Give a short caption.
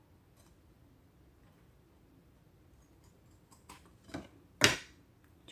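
Scissors cutting a strip of card: a few separate sharp snips and clicks.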